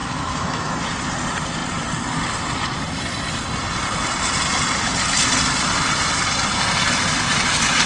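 Distant diesel passenger train running across a long iron-and-steel railway bridge: a steady rumble and hiss that grows slowly louder.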